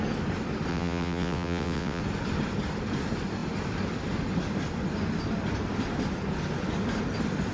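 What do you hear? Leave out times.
Freight train of flat wagons loaded with rails rolling past close by: a steady rumble with the clatter of wheels over the rail joints.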